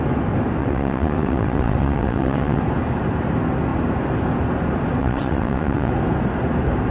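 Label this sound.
tap wrench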